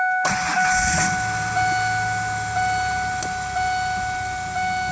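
A 1996 Ford Ranger engine is cold-started, catching about half a second in, and settles into a fast idle of about 2,000 rpm. The truck's dashboard warning chime rings steadily over it, swelling about once a second. One sharp click sounds about three and a half seconds in.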